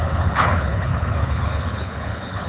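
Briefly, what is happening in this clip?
Class 68 diesel locomotives hauling a slow freight train, a steady low engine rumble.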